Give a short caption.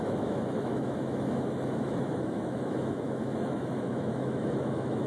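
A car cruising steadily at highway speed, with an unbroken rush of tyre and road noise and a low engine hum underneath.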